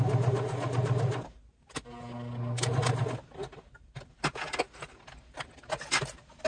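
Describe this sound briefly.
Domestic sewing machine stitching through layers of cork fabric.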